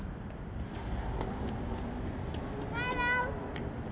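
A young child's short, high-pitched squeal about three seconds in, lasting about half a second, over a steady low rumble of street traffic, with faint voices talking before it.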